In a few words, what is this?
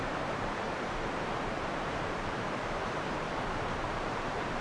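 river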